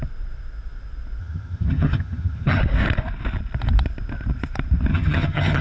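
Water splashing and slapping in a run of sharp bursts, starting about one and a half seconds in, as a large white sturgeon held alongside the boat kicks its tail in the river, over a steady rumble of wind on the microphone.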